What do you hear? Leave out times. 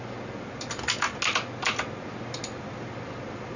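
Computer keyboard keys clicking in short, scattered bursts of typing, with a few fainter single clicks later on.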